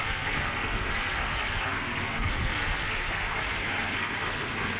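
Sandy tailings slurry rushing steadily down an earthen sluice channel, a continuous watery rush, with a brief low thump about two and a half seconds in.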